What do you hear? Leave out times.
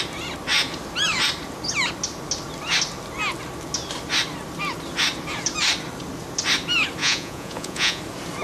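Birds calling.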